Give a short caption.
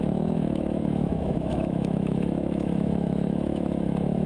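Off-road racing motorcycle's engine, heard from a camera mounted on the bike, running hard at speed with the revs rising and falling over and over.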